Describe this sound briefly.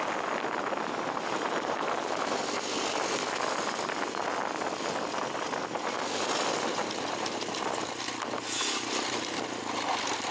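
Honda TRX250EX ATV's single-cylinder four-stroke engine running and revving as it is ridden along a rough dirt trail, mixed with a steady rushing noise over the microphone and the occasional sharp knock.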